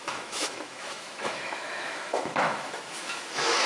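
Footsteps and scuffs on stone stairs in a small echoing space, with a few sharp knocks and a louder rustle near the end.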